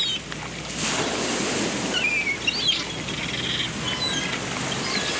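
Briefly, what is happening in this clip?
Waves washing onto a beach, with birds chirping throughout.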